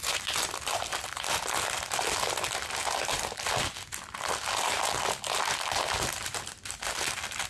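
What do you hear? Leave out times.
Plastic packets of diamond-painting rhinestones crinkling as they are handled, on and off with short pauses.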